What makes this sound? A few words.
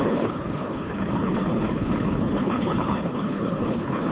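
wind noise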